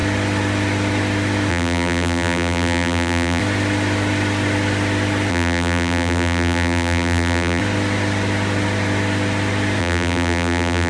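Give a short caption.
Steady electrical hum: a low drone with a few fainter higher tones above it, unchanging throughout.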